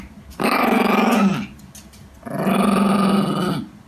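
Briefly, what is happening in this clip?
Yorkshire terrier making demanding growly 'gau-gau' noises.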